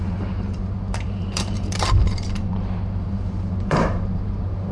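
A few sharp metal clinks and knocks as parts of a disassembled Royal 885 vacuum's motor housing are handled and set on a workbench, the loudest about four seconds in, over a steady low hum.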